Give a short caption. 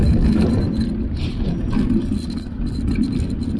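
Mountain bike ridden along a dirt forest singletrack: an uneven low rumble of tyres on the trail and wind on the microphone, broken by frequent rattles and knocks from the bike over bumps.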